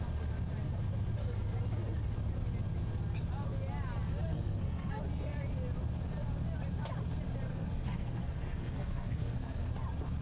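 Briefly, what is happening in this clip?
School bus engine and road noise heard from inside the cabin.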